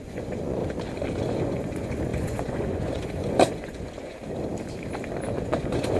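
Mountain bike riding down a leaf-covered dirt trail: steady tyre rolling noise over the ground, with scattered rattles and clicks from the bike and a sharp knock a little over three seconds in.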